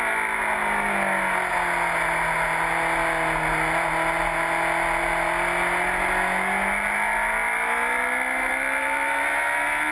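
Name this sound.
motorcycle engine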